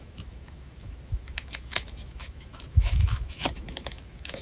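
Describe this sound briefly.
Foil paper crinkling faintly in the hands as it is folded and pinched, a string of small scattered crackles, with a few soft low thumps.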